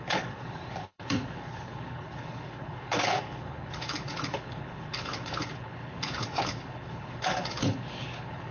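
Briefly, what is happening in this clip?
Sewing machine stitching around the edge of a bookmark in short, slow bursts of a few stitches, each burst a quick run of clicks, over a steady faint hum.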